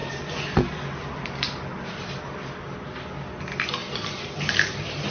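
Crispy lechon (roast pig) skin crackling as it is torn by hand and crunched while chewing, in several short bursts, with a sharp click about a second in.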